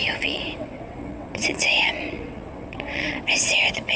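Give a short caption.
A person whispering in phrases with short pauses.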